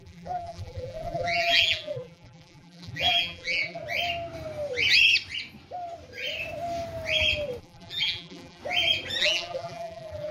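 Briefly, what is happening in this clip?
Repeated bird calls.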